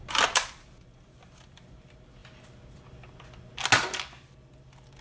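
Two short, sharp bangs about three and a half seconds apart from an Alpha Rogue toy foam-dart sniper rifle being worked.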